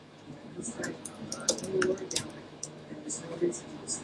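Typing on a computer keyboard: a quick run of key clicks starting about a second in, then a few scattered clicks.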